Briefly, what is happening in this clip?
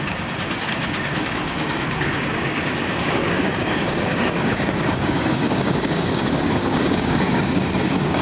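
Freight cars of a long, slow-moving train rolling past close by: steady rumble and rattle of steel wheels on rail, with repeated clicks from the wheels.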